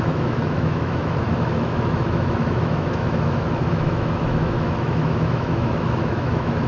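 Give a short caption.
Desk circulator fan running, a steady rushing of air close by.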